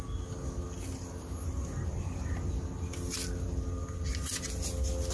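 A foil grease sachet being squeezed and handled, giving a few short crinkling crackles, the most of them a little over five seconds in, over a low steady rumble.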